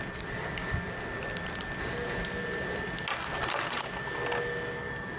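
Hospital ward background: a steady high-pitched whine, a few short beeps, and a burst of crackling clatter about three and a half seconds in.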